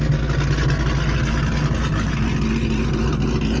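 C7 Corvette Grand Sport's 6.2-litre LT1 V8 idling loud with a choppy, uneven lope, the sign of an aggressive aftermarket camshaft.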